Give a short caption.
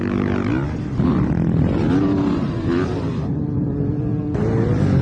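Dirt bike engines revving and running, the pitch rising and falling repeatedly as the throttle is worked, breaking off and changing suddenly a few times.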